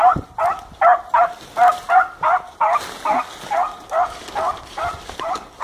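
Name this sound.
dog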